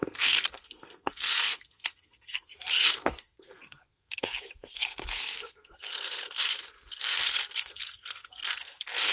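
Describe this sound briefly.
Via ferrata climbing noises close to the microphone: irregular scraping and rustling bursts with sharp clicks, from the climber's hands, clothing and clipped gear working on rock, steel cable and ladder rungs.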